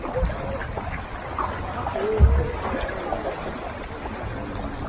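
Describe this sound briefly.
Small waves lapping and trickling over the sandy shallows at a lake's edge, over a steady low rumble.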